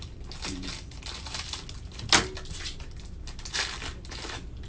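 Plastic trading-card pack wrapper crinkling and tearing as a pack of Panini Select basketball cards is opened and the cards are pulled out, in short rustles with one sharp snap a little over two seconds in.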